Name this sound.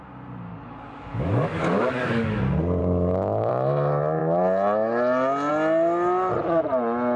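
car exhaust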